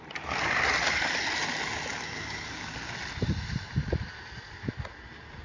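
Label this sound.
RC car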